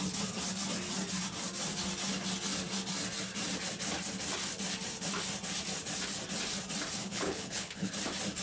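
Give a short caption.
Rapid, continuous scraping of an old wooden beam with a hand tool, stripping away its crumbling, dusty surface wood, with a steady low hum underneath.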